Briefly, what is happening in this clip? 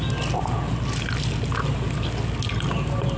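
Close-up eating sounds: a person chewing a mouthful of rice with pecel, with small wet mouth clicks and fingers picking at rice on a banana leaf, over a low steady hum.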